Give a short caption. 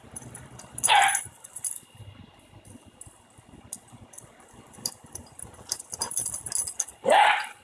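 Two puppies playing chase on grass.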